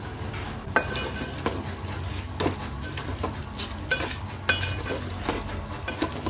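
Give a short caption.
A metal spoon stirring chicken pieces in a metal pot, with irregular scrapes and ringing clinks against the pot over a low sizzle of frying.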